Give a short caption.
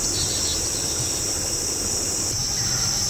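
Steady, high-pitched chorus of insects, with a few faint clicks.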